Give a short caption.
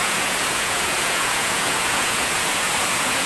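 Steady rush of water from a waterfall cascading down a rock face.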